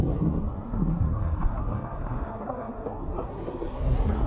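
Typhoon wind buffeting the microphone, a continuous low rumbling rush of noise that swells in gusts at the start and again about four seconds in.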